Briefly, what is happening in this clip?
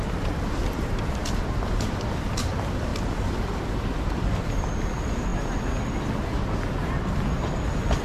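Busy city street ambience: indistinct voices of passers-by over a steady low traffic rumble, with a few light clicks.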